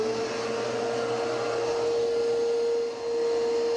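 Shop vacuum running just after being switched on: its motor tone settles quickly into a steady high whine with a loud rush of air through the hose, dipping briefly about three seconds in.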